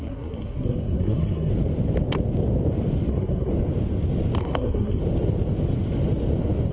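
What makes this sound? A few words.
bicycle ride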